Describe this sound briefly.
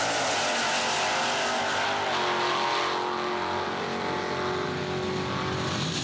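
Two nostalgia super stock drag cars' V8 engines at full throttle in a side-by-side drag race.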